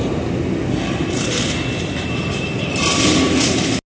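Shopping cart wheels rumbling over a store floor amid steady grocery-store background noise, with two brief hiss-like swells, about a second in and near the end.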